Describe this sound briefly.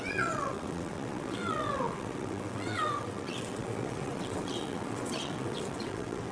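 A kitten meowing over and over.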